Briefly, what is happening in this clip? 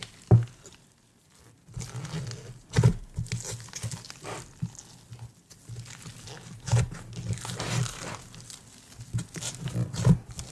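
Fluffy slime being pressed and stretched by hand, crackling and tearing as it pulls apart, with a few sharp pops at irregular moments.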